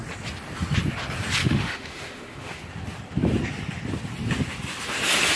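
Footsteps on outdoor pavement: a few soft, irregular low thuds over a steady outdoor background, with a brief rush of hiss near the end.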